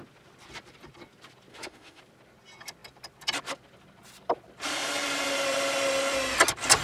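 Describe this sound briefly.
Cordless drill running and boring into steel in several bursts.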